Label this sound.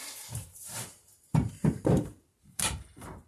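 hand plane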